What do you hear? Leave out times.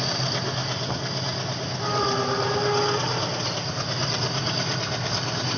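WDM3A diesel-electric locomotive's ALCO 251 engine chugging steadily under load, heard from a coach of the train it is hauling, with wheels clattering on the rails.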